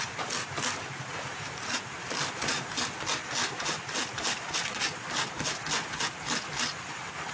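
Short, irregular metallic scrapes and clicks, two or three a second, of a small tool cleaning a rusted battery spring contact from a wireless microphone.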